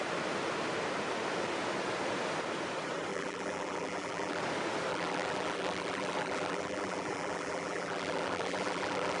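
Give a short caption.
A creek in flood after heavy rain, its fast, turbulent brown water rushing and churning past concrete bridge piers in a steady rush of noise.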